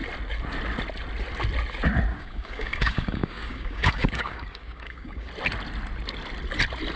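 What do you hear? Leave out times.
Seawater splashing and rushing along a surfboard's rail close to a board-mounted action camera as the board paddles into and runs with a wave, with many short splashes over a steady low rumble.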